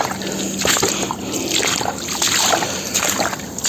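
Irregular clicks, knocks and rustles of a phone camera being picked up and moved.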